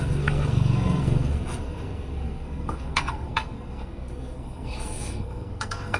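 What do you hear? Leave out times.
Irregular small clicks and taps of fingers handling a motherboard and its AMD stock CPU cooler and fan cable, coming in short clusters.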